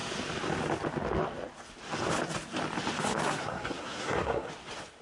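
Gloved hands squeezing soaked grout sponges in a tub of thick suds: wet, crunchy squelching of foam and sponge, in a few squeezes.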